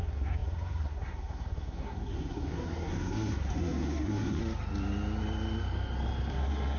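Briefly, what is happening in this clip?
Honda Monkey mini motorcycle's single-cylinder engine running under way.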